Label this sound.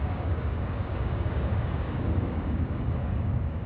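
jet airliner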